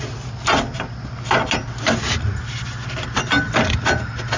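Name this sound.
dipstick tube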